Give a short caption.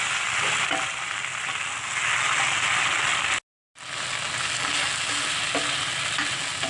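Chayote slices sautéing in hot oil in a pan: a steady sizzle with the scattered clicks and scrapes of a spatula stirring them.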